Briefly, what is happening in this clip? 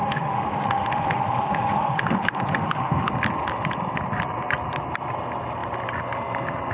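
Sur-Ron X electric dirt bike riding on wet pavement.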